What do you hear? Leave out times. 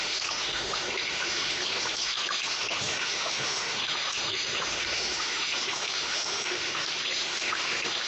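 Small garden water feature trickling steadily into a pond, with many brief light splashes and drips as a goldfinch bathes in the shallow water.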